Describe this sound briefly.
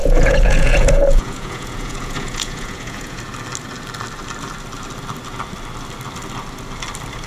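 Underwater noise heard through a diver's camera: faint scattered crackling.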